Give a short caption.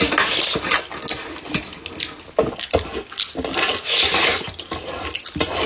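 Close-up eating sounds from people eating by hand: wet chewing and lip smacks, with irregular soft clicks as fingers work millet dhido and soup on a metal plate.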